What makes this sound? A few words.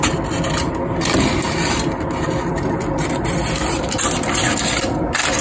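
aluminium foil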